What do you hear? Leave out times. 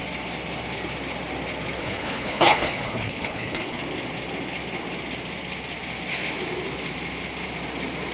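Steady vehicle engine and road noise as a pickup moves along a street.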